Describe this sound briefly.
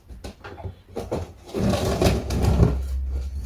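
A Ganzo folding knife cutting the packing tape and cardboard of a box: scattered clicks and scrapes.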